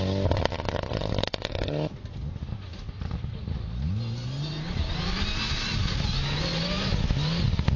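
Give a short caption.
Rally car engines revving hard, the pitch climbing and dropping again and again as the cars accelerate and shift gear.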